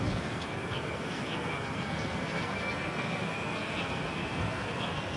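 Jet airliner taxiing at a distance: a steady engine rush with a thin whine that rises slowly in pitch.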